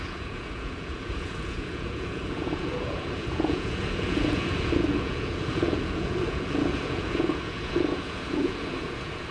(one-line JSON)
{"title": "Mexico - Elephant seals ...", "date": "2005-03-28 10:00:00", "description": "San Benitos Oeste Island ... Isla San Benito ... elephant seal mothers and pups loafing on rocky inlet ... handling noises and breaks ... Telinga ProDAT 5 to Sony Minidisk ... sunny warm clear morning ...", "latitude": "28.29", "longitude": "-115.54", "altitude": "11", "timezone": "America/Tijuana"}